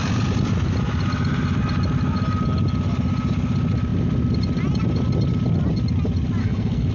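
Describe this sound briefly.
Motorcycle engine running at a steady cruising speed, heard from the pillion seat while riding.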